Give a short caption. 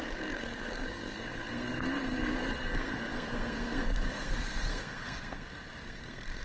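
Motocross dirt bike engine heard from an onboard camera, revving up and falling back repeatedly as the rider works through the track, with wind rumbling on the microphone and a few sharp knocks from the bumps.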